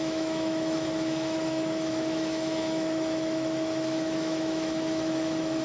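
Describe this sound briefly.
CNC milling machine running, its spindle giving a steady whine at two pitches over a broad mechanical noise.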